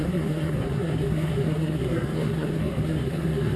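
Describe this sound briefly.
North American Harvard II's Pratt & Whitney R-1340 Wasp radial engine and propeller running steadily in flight, heard from inside the cockpit as a constant drone.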